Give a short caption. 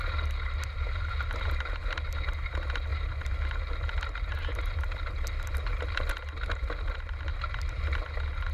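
Dryland dog cart rolling along the race trail, heard from a camera mounted on the cart: a loud, steady low rumble of wheels and wind on the microphone, with scattered small rattles and clicks from bumps in the ground.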